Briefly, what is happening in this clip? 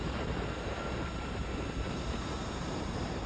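Zip-line trolley running along the steel cable with wind rushing over the microphone: a thin whine from the pulleys that falls steadily in pitch as the ride slows toward the landing.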